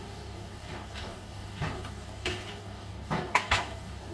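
Dishes clattering in a kitchen: a string of sharp clinks and knocks of plates and utensils, coming closer together and louder toward the end, over a steady low hum.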